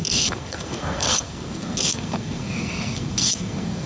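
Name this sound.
nail file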